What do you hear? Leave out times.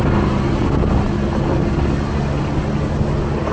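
Off-road vehicle's engine running as it drives a rough dirt trail, with a steady low rumble and a few sharp knocks and rattles.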